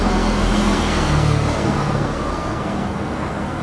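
Steady background rumble and hiss with a faint low hum, holding level throughout and easing slightly toward the end.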